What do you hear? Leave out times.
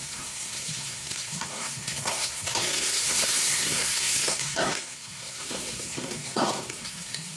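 Sliced shallots, garlic and chilies sizzling in hot oil in a large wok, stirred with a spatula that scrapes and knocks against the pan.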